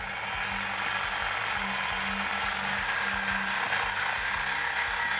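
Reciprocating saw with a thin-kerf metal-cutting blade running steadily as it saws through a factory exhaust pipe.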